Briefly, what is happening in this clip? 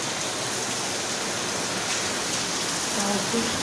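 Heavy rain falling steadily, a continuous hiss that grows gradually louder.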